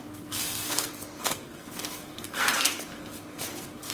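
Paper lining rustling in a few short swishes as it is peeled away from the sides of a chilled, set cake, with one louder crinkle near the end.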